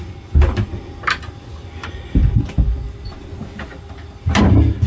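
Scattered knocks and clicks from moving about a boat's wooden cabin, with low thuds about two and a half seconds in and a louder clatter of knocks near the end.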